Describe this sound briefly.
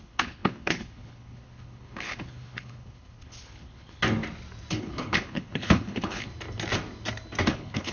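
Hand ratchet wrench clicking in quick runs with short pauses, tightening small quarter-20 bolts.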